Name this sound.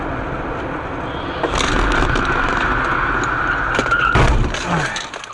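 car crash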